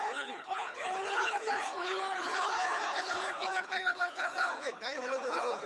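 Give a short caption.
Several people talking at once, their voices overlapping into continuous chatter.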